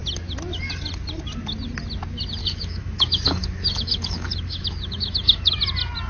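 Baby chickens (chicks) peeping: a fast, continuous stream of short, high peeps from several birds. A few sharp knocks come about three seconds in.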